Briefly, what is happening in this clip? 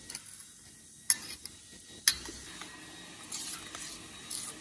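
A metal spoon stirring a runny butter and garlic mixture in a stainless-steel bowl, clinking and tapping against the bowl in irregular clicks.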